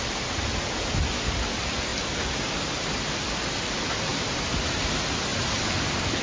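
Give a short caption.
Heavy rain pouring steadily in a severe thunderstorm. Gusts of wind buffet the microphone in a few brief low rumbles.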